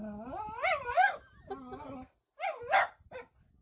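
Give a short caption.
A dog play-growling and whining in several bursts, with drawn-out rising-and-falling cries, as it asks to keep playing.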